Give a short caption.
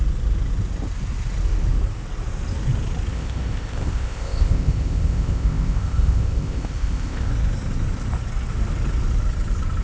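Slow, congested street traffic heard from a moving vehicle: a steady low rumble of car and van engines and road noise.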